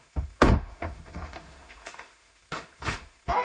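A flipped plastic bottle hitting the table with a loud thunk just under half a second in, followed by a few lighter knocks and taps. A child starts talking near the end.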